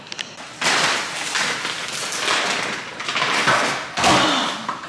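A few thumps with rustling handling noises, the loudest a little after four seconds in.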